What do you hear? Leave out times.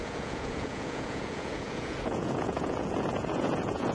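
Steady engine and wind noise of a small aircraft in flight, heard from inside the cabin, with a low engine hum.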